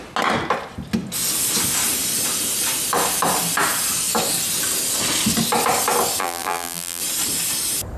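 Hands working at a garden tractor's spin-on hydraulic filter: a few sharp knocks, then light clicks and taps over a steady hiss that cuts off abruptly near the end.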